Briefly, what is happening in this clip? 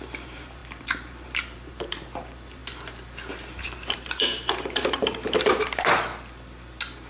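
Boiled crab being handled and broken apart: scattered clicks and crackles of shell.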